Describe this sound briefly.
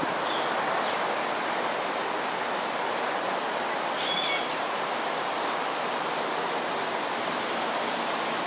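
Steady rushing outdoor noise.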